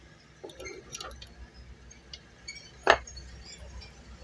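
Small metal clinks and clicks from the exposed underside mechanism of an industrial sewing machine as its link parts are handled and hooked into place by hand. A few light clinks come about a second in, and one sharper click about three seconds in.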